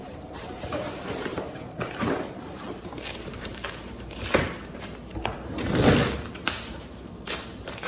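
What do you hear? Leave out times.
Handling sounds of unpacking and assembling a chair: plastic wrapping rustling off the wooden chair legs, with scattered knocks and clicks as the legs and metal frame are handled and fitted together.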